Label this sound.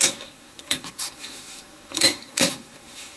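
switch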